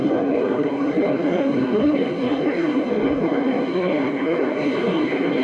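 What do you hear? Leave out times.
Bombardier R142 subway car running steadily through a tunnel, heard from inside the car: a loud, constant rumble of wheels on rail, with thin high wheel squeal coming and going above it.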